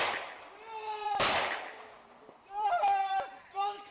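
Two handgun shots about a second and a half apart, each with a long echoing tail, picked up by a security camera's microphone, with people shouting around them.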